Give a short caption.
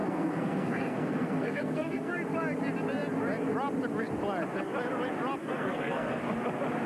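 Field of NASCAR Winston Cup stock cars' V8 engines running at speed on a restart: a loud, dense, steady drone, with car after car passing and their pitch sliding as they go by.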